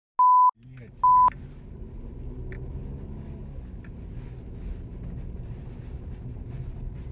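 Two short, loud censor bleeps in the first second and a half, with the sound cut out around them. Then the steady low rumble of a car interior while driving slowly over a rutted dirt road, with faint knocks.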